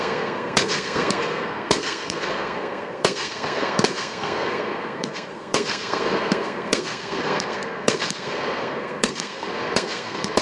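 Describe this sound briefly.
A 49-shot consumer fireworks cake firing.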